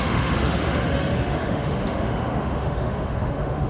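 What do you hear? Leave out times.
Lockheed L-1011 TriStar's three Rolls-Royce RB211 turbofan engines on a low approach pass.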